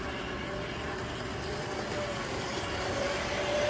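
N scale model train, a Pere Marquette Berkshire steam locomotive pulling freight cars, running on the track with a steady motor whir and wheel rumble that grows louder near the end as the train passes close by.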